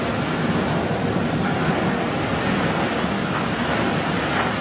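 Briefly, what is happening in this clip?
PET bottle recycling line machinery running with a steady, even noise as shredded plastic flakes are thrown out of the machine's outlet.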